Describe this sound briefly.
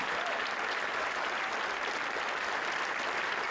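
A large theatre audience applauding steadily.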